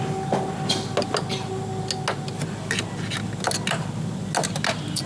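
Irregular light clicks and taps from hand work in a car's engine bay, about a dozen spread unevenly, some in quick pairs, over a faint steady hum.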